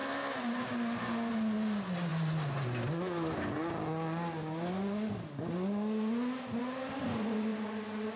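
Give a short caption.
Škoda Fabia rally car at full stage pace, its engine revving hard and rising and falling quickly through gear changes.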